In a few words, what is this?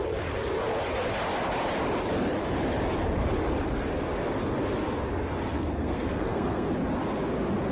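fighter jet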